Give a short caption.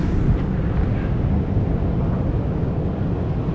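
Wind buffeting the microphone over the steady wash of surf breaking on the beach.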